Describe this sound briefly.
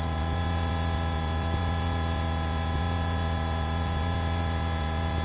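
Steady electrical hum with a constant high-pitched whine and several other unchanging tones underneath, at a low level.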